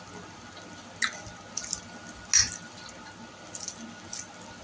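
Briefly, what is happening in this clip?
Close-up eating of spaghetti with a fork: wet mouth clicks and fork taps scattered through.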